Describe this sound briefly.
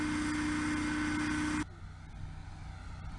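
Recording of a typical light cruising hovercraft at about 83 dBA: its engine and fans give a steady drone with a strong low hum and a higher whine.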